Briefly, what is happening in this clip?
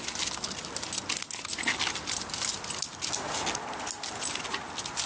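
A dog struggling on a leash, jumping up at its handler, panting and scuffling, with frequent sharp clicks and jingles from its collar and leash hardware throughout.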